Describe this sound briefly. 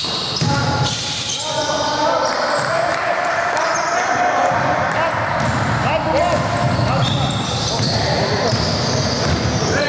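Basketball game in a large gym hall: a ball bouncing on the hardwood floor and players' voices calling out, echoing.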